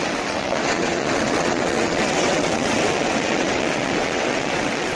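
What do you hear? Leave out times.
Surf on a sandy beach.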